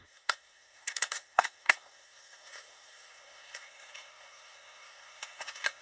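Sharp clicks and knocks from handling a black strappy sandal with metal ornaments as it is taken off and put down: a cluster about a half to one and a half seconds in, and a few more near the end.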